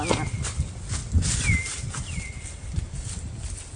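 Low rustling and crunching of water buffalo grazing in dry grass, with a bird repeating a short downward-sliding chirp about once a second. A brief voice is heard near the start.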